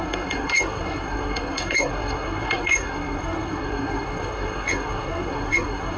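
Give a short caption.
Action camera button beeps as the on-screen menus are stepped through: a series of short, high, identical beeps at irregular intervals, often in quick pairs or threes, some with a faint button click. A steady low hum runs underneath.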